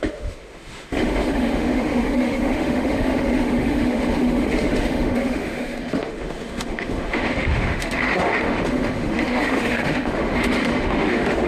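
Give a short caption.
Mountain bike rolling over a dirt singletrack.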